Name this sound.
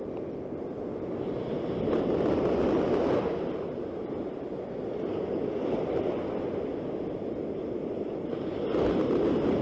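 ocean surf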